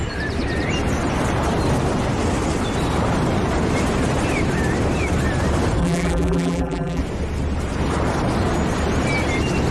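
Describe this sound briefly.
Background outdoor ambience.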